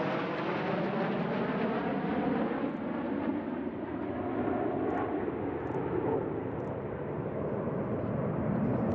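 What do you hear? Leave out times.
Red Arrows formation of BAE Hawk jets flying over in a continuous jet roar.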